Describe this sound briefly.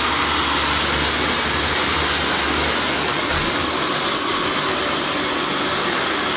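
Vorwerk Kobold VR200 robot vacuum cleaning a hard floor, its suction fan and brushes giving a steady, even whir.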